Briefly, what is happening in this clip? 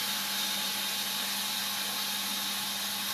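Miele W5873 front-loading washing machine in its final spin, the drum turning fast: a steady low hum with a high whine above it.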